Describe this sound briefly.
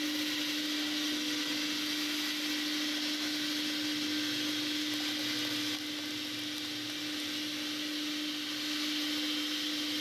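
A 2 HP twin-shaft cardboard shredder running, its electric motor giving a steady hum under the whirr of the turning cutter discs.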